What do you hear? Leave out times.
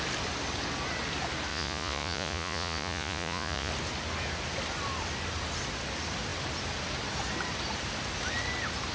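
Steady outdoor lakeside ambience: an even wash of noise like lapping water or wind, with faint short chirps scattered through it.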